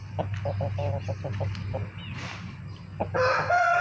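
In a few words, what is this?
rooster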